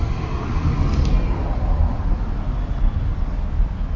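Steady low outdoor background rumble with no clear single source.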